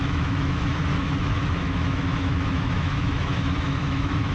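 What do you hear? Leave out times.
Multirotor drone's brushless motors and carbon-fibre propellers running steadily in flight, heard from the drone's own onboard camera: a constant whine at several fixed pitches over a heavy low rumble.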